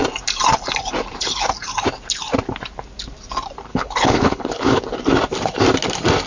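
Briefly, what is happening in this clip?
A person crunching and chewing hard ice cubes close to the microphone: dense, rapid cracking bites, with a few short pauses between mouthfuls.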